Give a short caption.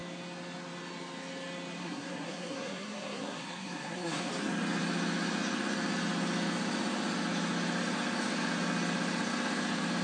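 Hwacheon Hi-Tech 700 CNC lathe powered up and running, a steady machine hum with several steady tones.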